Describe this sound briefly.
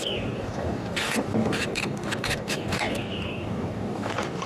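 Two-piece kayak paddle being handled: scattered clicks and knocks as the metal shaft sections are twisted at the ferrule and the push-button lock is set into an offset hole.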